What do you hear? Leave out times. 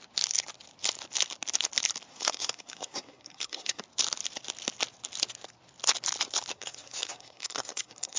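Plastic packaging crinkling and tearing in irregular crackles and snaps as it is pulled off a potted plant's pot and soil.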